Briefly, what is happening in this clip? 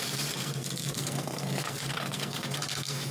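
A sheet of paper crinkling and rustling as it is handled, in a run of crackly scrapes, over a steady low hum.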